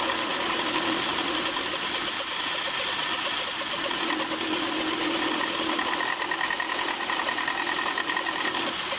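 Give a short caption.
Milling machine running with a small end mill cutting a step into a metal quadrant arm.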